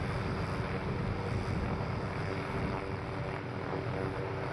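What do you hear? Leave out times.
MD 500-series light helicopter hovering close overhead, its main rotor beating steadily under a continuous engine whine.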